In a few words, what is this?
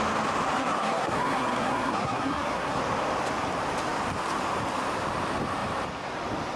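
traffic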